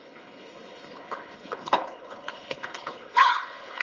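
Table tennis rally: a quick series of sharp clicks from the celluloid ball striking the bats and the table, a few a second, then a short high-pitched shout near the end.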